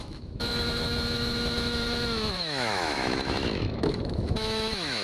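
Two-stroke chainsaw held at full throttle, then its revs falling away; it is revved briefly again shortly before the end and winds down once more before the sound stops abruptly.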